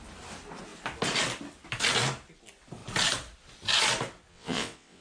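Rasping scrapes of wood and a hand tool over the mud-caked floor joists of a flood-damaged house, about five strokes roughly a second apart.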